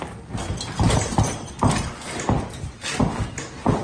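Hooves of a harnessed draft mule team stepping on the barn floor: a handful of irregular, unevenly spaced thuds as the mules shift their feet.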